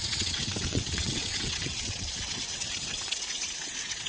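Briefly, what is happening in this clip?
Cattle calling.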